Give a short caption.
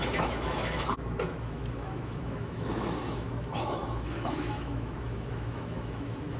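A man eating a spicy chicken wing close to the microphone.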